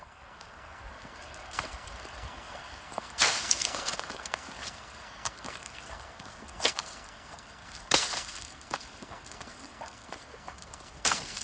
Soundscapes > Nature
Winter Walk at Interlochen Arts Academy
Walk through Interlochen Center of the Arts in the Winter, kicking snow and walking on slush.
footsteps, michingan, winter